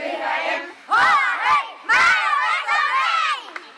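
A group of children shouting their camp unit's chant in unison, with two loud shouted bursts about one and two seconds in, then tailing off near the end.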